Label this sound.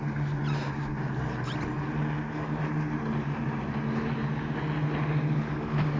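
motorboat engine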